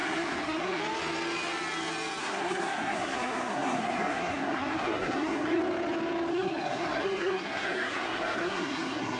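Winged lightning sprint cars racing on a dirt oval, several engines running at high revs at once, their pitch rising and falling as they are driven through the laps.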